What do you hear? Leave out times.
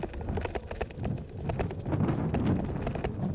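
Riding-along sound of a bicycle: low wind rumble on the microphone with rapid, irregular clicks and knocks, the bike and camera mount rattling over the pavement.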